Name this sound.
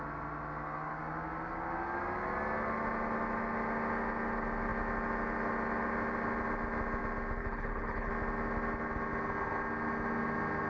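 aircraft engine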